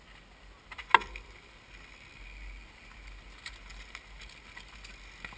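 Mountain bikes rolling past on a loose gravel and stone track, tyres crunching over the stones, with one sharp click about a second in and a few fainter clicks later.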